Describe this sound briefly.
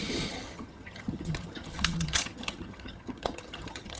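A snack wrapper crinkling softly as it is handled.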